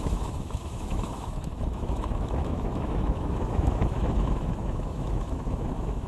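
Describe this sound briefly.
Wind rushing over the camera microphone, with tyre rumble from a mountain bike riding fast down a dirt trail: a steady, noisy rush that is heaviest in the low range.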